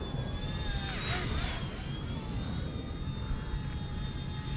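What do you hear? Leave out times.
Small electric toy RC helicopter (Eachine E120) in flight: a thin motor and rotor whine whose pitch wavers as the throttle changes, over wind rumbling on the microphone.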